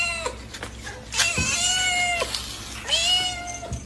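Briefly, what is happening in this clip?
Domestic cat meowing.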